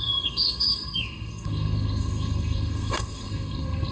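Birds calling with short gliding whistles, then about three seconds in a single sharp click of a golf club striking the ball on an approach shot of about 100 yards.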